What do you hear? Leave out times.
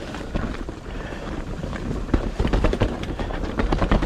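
Commencal Meta SX mountain bike rolling fast down a wet, rough dirt trail. The tyres rush over dirt and rock while the bike rattles and knocks steadily over roots and bumps, with a low rumble underneath.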